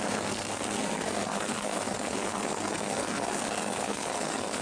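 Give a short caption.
Military propeller aircraft's engines droning steadily, heard from inside the cabin.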